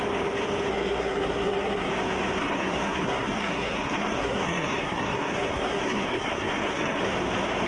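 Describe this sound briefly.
SAKPATTANA KM-AMT No.9.9 corn combine harvester running steadily while cutting standing corn.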